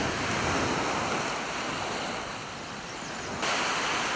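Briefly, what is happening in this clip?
Waves breaking and washing up a pebble beach, with wind gusting on the microphone.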